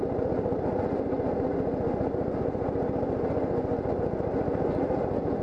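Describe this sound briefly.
Rail speeder's small engine running steadily as it travels down the track, a constant drone that holds the same pitch throughout.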